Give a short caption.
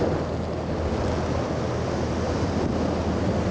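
Boat engines running over the noise of waves and surf at a rough inlet, with wind buffeting the microphone.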